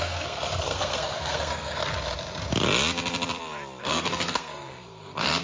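A vehicle engine running at a low rumble, then revved hard three times about a second and a half apart, each rev climbing quickly and falling away.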